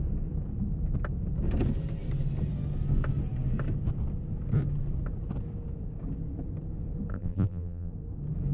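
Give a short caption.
A vehicle's engine and tyres on a dirt road, heard from inside the cab: a steady low engine hum with scattered small knocks and rattles.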